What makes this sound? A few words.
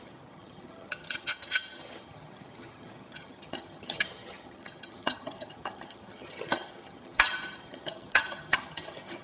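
metal tools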